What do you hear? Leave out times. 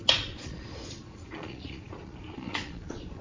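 Eating sounds: utensils clicking against plates and bowls, with chewing.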